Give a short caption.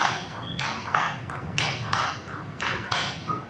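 A fast table tennis rally.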